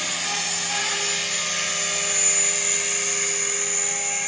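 Align T-Rex 500 electric radio-controlled helicopter in flight: a steady whine from its motor and rotors, with a high-pitched tone running through it.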